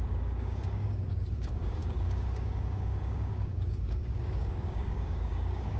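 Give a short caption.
Semi truck's diesel engine running with a steady low rumble, heard from inside the cab.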